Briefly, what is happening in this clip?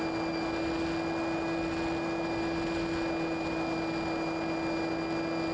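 Electric motor and propeller of an FPV Raptor model plane running with a steady whine, heard from the onboard camera over a rush of wind.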